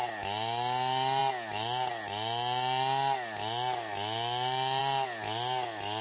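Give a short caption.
Large Stihl chainsaw running at full throttle while ripping lengthwise along a log.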